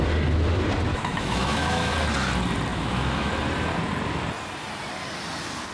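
Car engine running, heard from inside the cabin, with a steady low hum. The hum drops away about four and a half seconds in.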